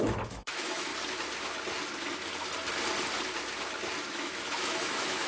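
A single hammer blow strikes a log transducer through-hull fitting, breaking it. Seawater then gushes up through the hole into the bilge in a steady rush.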